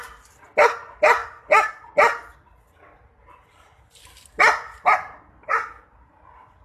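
Dog barking in two runs: six sharp barks over about three seconds, a pause of about two seconds, then three more.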